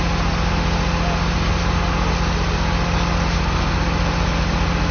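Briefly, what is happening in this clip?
Komatsu D51PX crawler bulldozer's diesel engine idling steadily, a constant low drone with an even firing pulse.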